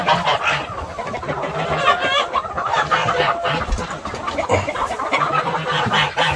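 A flock of chickens clucking, many short calls overlapping.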